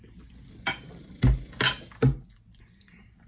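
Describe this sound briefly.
Eating utensils clinking against a plate or dish.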